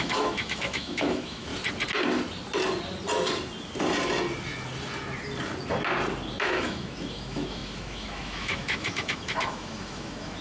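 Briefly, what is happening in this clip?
A ladle stirring diced food in a clay pot.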